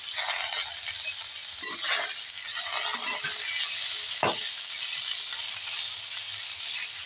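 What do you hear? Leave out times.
Cut green vegetable pieces sizzling as they fry in oil in a metal kadai, stirred with a metal spatula that scrapes against the pan.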